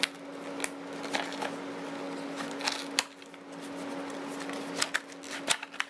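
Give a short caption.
Clear plastic blister packaging crinkling and clicking as it is worked out of a cardboard retail box: irregular crackles and taps of plastic and card being handled, over a steady low hum.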